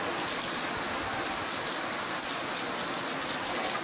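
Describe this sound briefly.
Heavy rain falling steadily: a dense hiss with many sharp drop impacts scattered through it.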